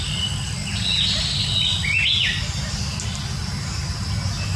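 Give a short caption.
Many birds chirping in short, repeated calls over a steady high insect whine and a low rumble.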